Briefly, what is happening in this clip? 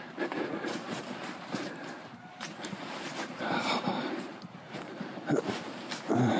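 Footsteps on grass and the rustle of a handheld phone camera being carried while walking.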